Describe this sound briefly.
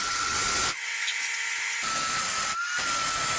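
MIG welding on a steel truck frame.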